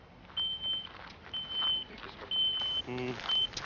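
Radio pager bleeping: a steady high beep about half a second long, repeated roughly once a second, five times, calling the crew to get in touch.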